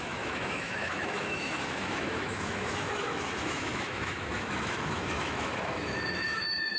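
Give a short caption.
Freight train of loaded tank cars rolling past, wheels rumbling and squealing on the rails.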